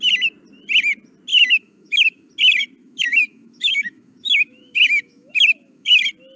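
A played-back recording of an American robin singing: a steady run of short, warbled caroling phrases, about two a second, that stops about a second before the end.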